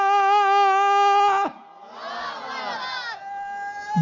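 A man's voice holding one long, loud sung note breaks off just under two seconds in; then many voices of an audience call out together for about one and a half seconds in response.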